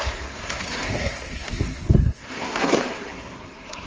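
Small waves washing in and out over a sandy, pebbly shoreline in swelling hisses, with a brief low thump on the microphone about two seconds in.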